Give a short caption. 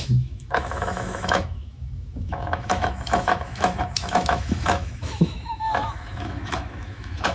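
Battery-powered interactive cat toys whirring, with a steady faint whine under rapid clicking and rattling of plastic as kittens bat at them.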